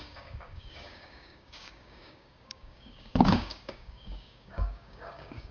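Rear galley hatch of a homemade teardrop camper being unlatched and swung open: a few light clicks and knocks, then a loud thump about three seconds in and a smaller one about a second later.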